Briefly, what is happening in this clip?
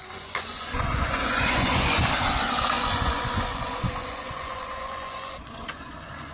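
Electric scooter's motor whining, rising in pitch as it speeds up.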